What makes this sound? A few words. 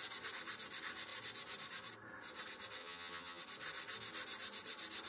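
sandpaper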